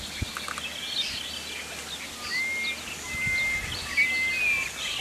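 Birds calling: a long, flat whistled note, repeated several times, among shorter, higher chirps. Two brief low thumps sound near the start.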